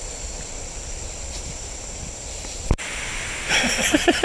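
Insects droning steadily in the surrounding grass and trees, a thin high-pitched background hum. About three seconds in comes a single sharp click, followed near the end by a quick run of short, pitched sounds, several a second.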